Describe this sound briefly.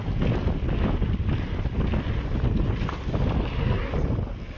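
Wind noise on the microphone of a mountain bike riding fast down a dirt trail, mixed with the tyres rolling over dirt and loose gravel and the bike knocking and rattling over bumps.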